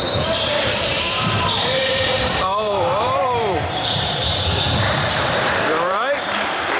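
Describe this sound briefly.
Indoor basketball game: a ball bounced on the hardwood court, short sneaker squeaks during the run of play, and a steady hubbub of indistinct voices, all echoing in the gym.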